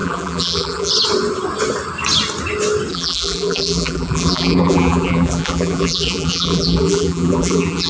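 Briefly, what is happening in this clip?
Birds chirping in many short, quick calls, one after another.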